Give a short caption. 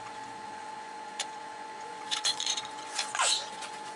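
Light handling sounds of 3M VHB double-sided tape being laid on stainless sheet metal and its liner worked loose: scattered small clicks and taps, with a few brief rustles of the tape and liner. A faint steady hum runs underneath.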